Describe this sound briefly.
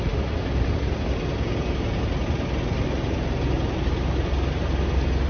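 Steady low mechanical rumble, like an engine idling, under a haze of street noise.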